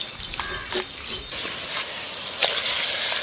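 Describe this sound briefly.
Soft clicks and rustles of hands handling raw chicken.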